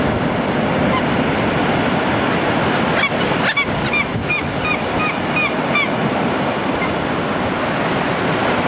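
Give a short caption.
Surf breaking steadily on a beach.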